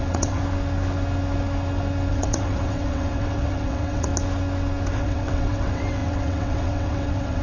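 Computer mouse button clicked three times, about two seconds apart, each click a quick press-and-release double tick, placing polyline points, over a steady low hum.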